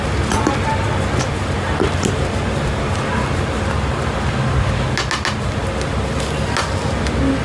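Short sharp plastic clicks and taps, the loudest a quick run of three about four and a half seconds in, as a plastic tube of hair colour cream is squeezed and knocked against a plastic tinting bowl. A steady low hum runs underneath.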